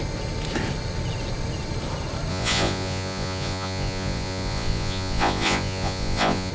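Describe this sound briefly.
Stainless steel steamer pot and lid being handled, giving a few separate sharp clinks and knocks.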